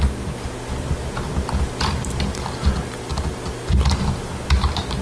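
Typing on a computer keyboard: a few scattered keystrokes, then a quicker run of keys about three and a half seconds in.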